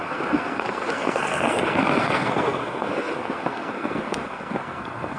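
Outdoor wind rushing steadily, with a gust swelling and fading about a second in, and a single sharp click near the end.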